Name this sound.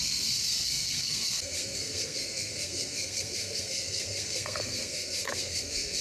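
insects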